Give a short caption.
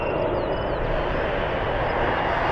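The two Pratt & Whitney Canada PW306D1 turbofans of a Cessna 680A Citation Latitude business jet on landing approach.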